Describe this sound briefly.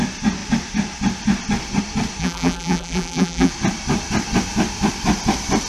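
Steam locomotive L150 working toward the listener.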